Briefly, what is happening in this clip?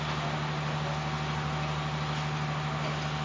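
D19E diesel-electric locomotive engine running with a steady low drone and a steady higher tone over it.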